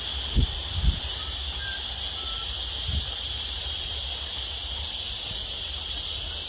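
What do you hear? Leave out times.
Steady, high-pitched chorus of insects buzzing without a break.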